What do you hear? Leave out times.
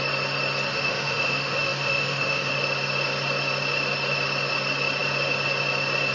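Electric stand mixer running steadily with a constant motor whine, beating cake batter for a few more minutes of mixing.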